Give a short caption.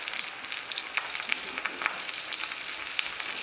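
Coated chicken pieces deep-frying in a wok of hot oil: a steady sizzle dotted with many small crackles and pops.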